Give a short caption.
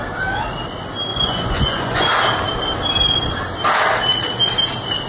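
Steel mason's trowel scraping and tapping as mortar is scooped from a tub and spread on a refractory brick: a run of short scrapes and clicks.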